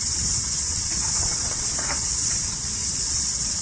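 Cicadas singing in a steady, high-pitched chorus that does not rise or fall.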